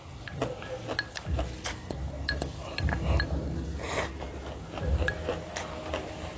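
Chopsticks clicking and scraping against a ceramic rice bowl while eating, many short irregular clicks, with a brief louder noisy rush a little past three and a half seconds in.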